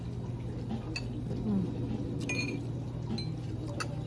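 Three light clinks of a metal spoon and fork against a bowl during eating, over a steady low background hum.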